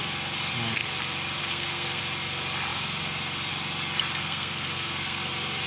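Steady mechanical running noise, an even hum and hiss like a small motor, with two short clicks: one about half a second in and one about three and a half seconds in.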